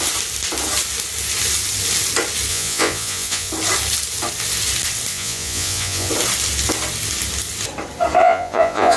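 Onions deep-frying in oil in a kadai: a steady sizzle with the scrape and tap of a spoon stirring them as they go golden brown. Near the end the sizzle drops away and a few louder clatters follow.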